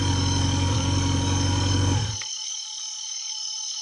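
A loud, steady low rumble cuts off abruptly about two seconds in. Behind it, crickets chirp steadily all through, and they are left alone once the rumble stops.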